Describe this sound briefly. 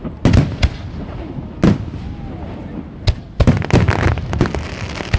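Aerial firework shells bursting overhead: about a dozen sharp bangs, irregularly spaced, sometimes two or three in quick succession.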